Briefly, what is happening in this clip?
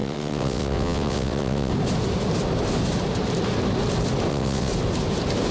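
Typhoon wind and heavy rain, with gusts buffeting the microphone.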